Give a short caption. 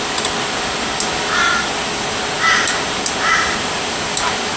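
Sharp, separate computer mouse and keyboard clicks.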